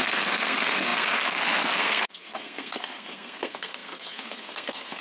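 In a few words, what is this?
rain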